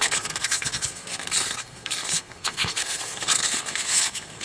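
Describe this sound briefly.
Origami paper rustling and crackling as fingers fold it and press creases, with irregular small crinkles and scrapes.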